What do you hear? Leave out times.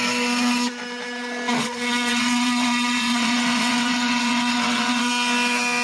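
Oscillating multi-tool with a metal-cutting blade buzzing steadily as it cuts through thick nails in a wooden window frame.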